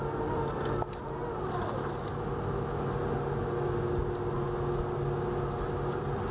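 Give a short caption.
Log shredder with toothed rotors running under load as it chews into a large log: a steady, loud mechanical drone with a constant pitch.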